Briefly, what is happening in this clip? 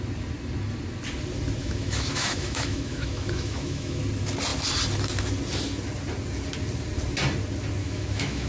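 Kitchen work sounds: a steady low hum under scattered clicks, knocks and brief clatters of utensils and containers being handled.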